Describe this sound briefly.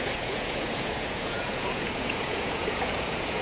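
Shallow forest river rushing and splashing over rocks in a steady rush of water.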